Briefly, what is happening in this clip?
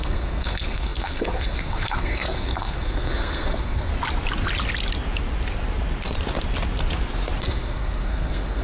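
Small scattered knocks and clicks on a sit-on-top Wilderness Systems Tarpon 100 kayak, with light water sloshing at the hull over a steady low background rumble.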